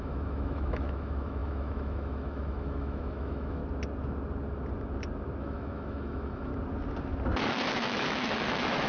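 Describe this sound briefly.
A car's engine and road noise heard from inside the cabin while it drives down a mountain road, a steady low rumble.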